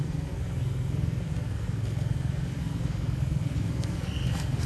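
Steady low engine rumble, with a brief high squeak about four seconds in.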